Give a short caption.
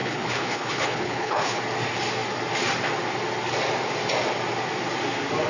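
A steady mechanical hum like a fan running throughout.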